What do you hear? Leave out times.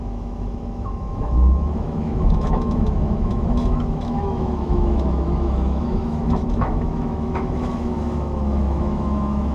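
Komatsu PC160 excavator heard from inside its cab while digging: the diesel engine runs steadily under load with whining tones that shift in pitch as the boom and bucket move, and scattered knocks throughout.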